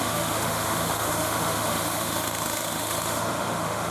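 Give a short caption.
Swaraj 963 FE tractor's diesel engine running steadily at idle, with a higher hiss over it that drops and returns a few times.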